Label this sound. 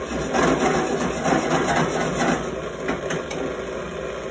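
electric mixer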